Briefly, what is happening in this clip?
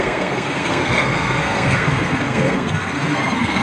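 Gas torch burning with a steady rushing noise while it heats a radiator's top tank for a solder repair, with a couple of faint clicks from work on the metal.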